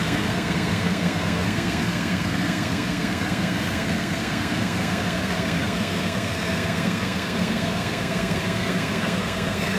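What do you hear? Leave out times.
Steady hum and rush of a kitchen range hood's exhaust fan running.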